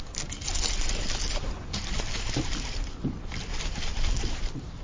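Wind rumbling on the microphone with a steady low roar, and choppy water hissing and lapping against a bass boat's hull in gusts that come and go every second or so.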